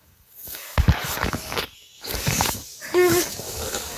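Phone microphone being handled and brushed against clothing: a sharp knock about a second in, then rustling and bumps, and a short low pitched tone a little after three seconds.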